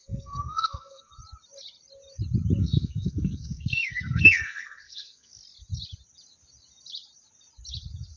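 Small birds chirping: faint high chirps repeat all through, with a short rising whistle early and two louder downward-slurred calls a little after halfway. Low scuffling noises come in around the middle.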